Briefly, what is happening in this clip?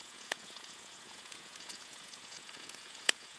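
Wood fire crackling faintly over a soft steady hiss.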